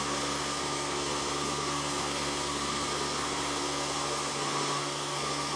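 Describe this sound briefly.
Antonov An-32's twin turboprop engines and propellers droning steadily, heard inside the cockpit in flight.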